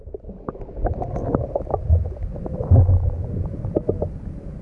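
Action camera in its waterproof housing sinking into a lake: muffled underwater rumble and sloshing, with many short clicks and knocks.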